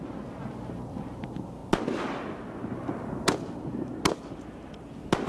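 Reloadable canister artillery shells going off one after another: five sharp bangs, the first a little over one and a half seconds in and the rest about a second apart, each trailing off in a brief rumbling decay.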